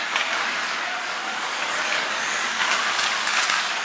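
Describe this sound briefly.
Ice hockey play on a rink: a steady hiss of skates scraping the ice with scattered sharp clacks of sticks and puck.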